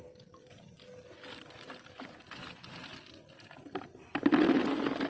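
Wet mesh net rustling as it is worked over a plastic bucket, then a loud burst of rattling and splashing lasting about a second, about four seconds in, as the catch and water are shaken from the net into the bucket.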